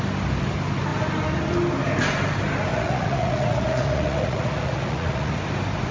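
Steady low background rumble of room noise, with a brief faint rustle about two seconds in.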